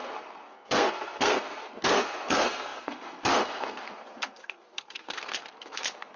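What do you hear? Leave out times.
Semi-automatic pistol fired in quick pairs of shots, group after group with short pauses between, during a USPSA stage run.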